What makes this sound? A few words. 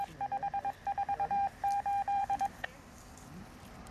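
radio scanner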